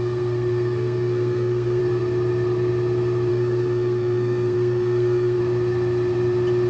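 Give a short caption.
Top-load washing machine spinning a load of golf balls: a steady motor hum that slowly grows louder, broken by about five sharp knocks as balls strike the drum.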